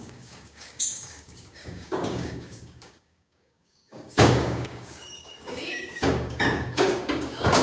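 A heavy wooden door banging and rattling as its handle and a sliding bolt are worked, in a series of sharp knocks and thuds. The sound drops out for about a second partway through, and the loudest bang comes just after.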